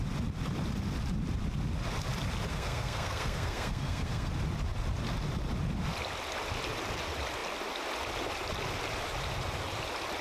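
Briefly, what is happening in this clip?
Fast-flowing river water rushing, with legs wading through it and splashing, and wind buffeting the microphone in a low, uneven rumble.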